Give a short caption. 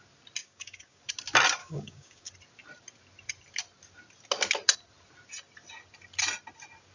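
Irregular small clicks and taps of hard plastic toy-train parts being handled and fitted together.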